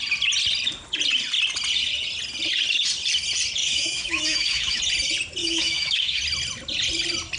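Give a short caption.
A flock of budgerigars chattering: a dense, continuous mix of quick chirps and warbles.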